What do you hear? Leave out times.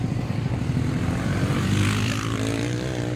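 Motocross dirt bike engines running on the track.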